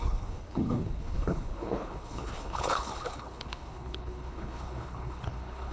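Irregular scuffs and knocks of handling in a small aluminum boat, the sharpest about two and a half seconds in, over a steady low rumble.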